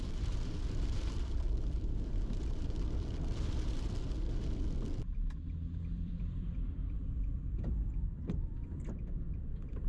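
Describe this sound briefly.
Low rumble of a camper van on the move, in several cut segments.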